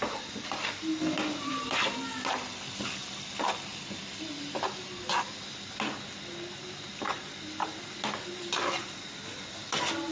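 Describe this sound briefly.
Pots, dishes and utensils clinking and knocking at irregular intervals over a steady low hiss.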